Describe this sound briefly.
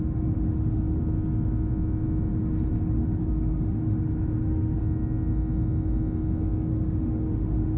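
Boeing 737 jet engines at take-off thrust, heard from inside the cabin: a loud, steady roar with a constant droning hum, as the plane leaves the runway and climbs out.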